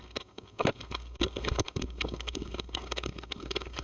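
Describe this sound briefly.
Blue painter's tape being handled with nitrile-gloved hands and pressed over a countertop edge: scattered crackles and clicks.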